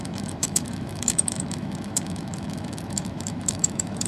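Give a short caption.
High-voltage arc from a television flyback transformer crackling as it burns and climbs between the two wires of a Jacob's ladder.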